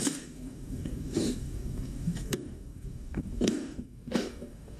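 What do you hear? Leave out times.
Tools and objects being handled.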